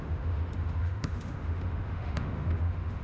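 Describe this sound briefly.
Basketballs bouncing on an asphalt court: irregular sharp thuds scattered throughout, over a loud, steady low rumble.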